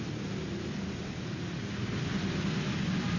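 A steady low drone of several held low tones, growing a little louder about two seconds in.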